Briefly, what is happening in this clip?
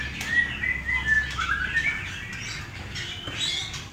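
Caged songbirds chirping.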